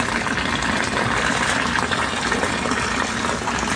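A steady, even hiss of outdoor background noise, with no distinct events.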